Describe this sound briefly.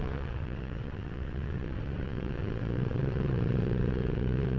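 Motorbike traffic noise heard from a moving scooter on a city street.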